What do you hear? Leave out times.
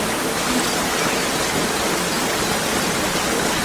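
Running water of a small stream, a steady even rush.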